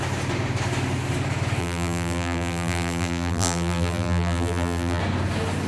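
DTF film printer with its powder shaker-dryer unit running, a steady low machine hum. A single sharp click about three and a half seconds in.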